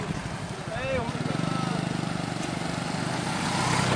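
Motorcycle engine running as the bike passes close by, growing louder from about one and a half seconds in with an even, pulsing beat. A person's voice calls out briefly about a second in.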